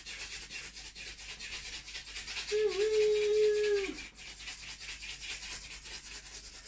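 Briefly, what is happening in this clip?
Charcoal and pastel sticks scratching across a canvas in rapid back-and-forth strokes, a steady scratchy rasp that sounds like a steam train.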